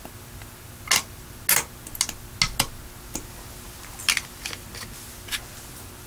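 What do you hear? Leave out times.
Scattered sharp clicks and taps of small makeup bottles, caps and applicator brushes knocking against a glass dish.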